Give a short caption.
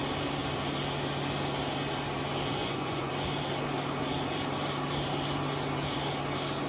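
Electric Aire Model R push-button hand dryer starting up and running.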